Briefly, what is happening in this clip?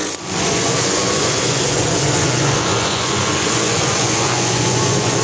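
Motorcycle engines of a big riding group running and revving, their pitch rising and falling as they change speed.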